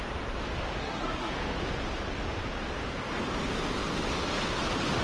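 Steady ocean surf washing against the shore, with wind rumbling on the microphone.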